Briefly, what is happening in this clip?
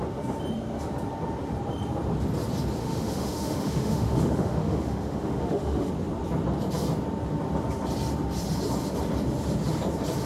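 Kawasaki–Nippon Sharyo C151 metro train heard from inside the car while running at speed: wheel-on-rail rumble under a thin electric-motor whine.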